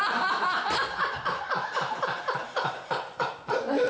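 A man laughing hard at his own joke's punchline, a long run of quick, breathy bursts of laughter.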